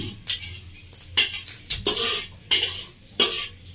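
Metal spatula scraping and knocking against a hammered brass kadai in repeated strokes, roughly one or two a second, while stirring whole spices frying in oil for a tempering.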